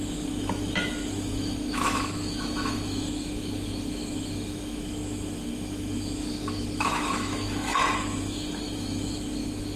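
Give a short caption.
Occasional light clinks and taps of hands and biscuits against glassware as coffee-dipped biscuits are laid into a glass dish.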